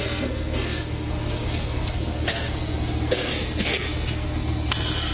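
A steady low rumble with a few faint breathy, rustling hisses over it.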